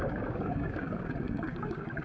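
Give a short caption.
Underwater sound of a scuba diver's regulator exhausting exhaled bubbles.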